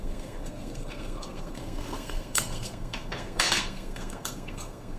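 Metal forks clinking and scraping against a plate: a scattering of sharp clinks, most of them in the second half.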